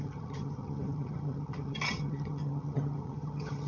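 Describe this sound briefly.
Aluminium energy-drink cans handled and set down on a cloth-covered table.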